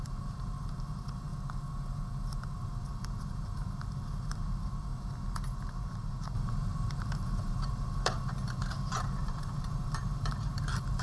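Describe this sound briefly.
Handling noise from a small wire-armature figure wrapped in newspaper and masking tape: scattered scrapes, rustles and light clinks of the wire.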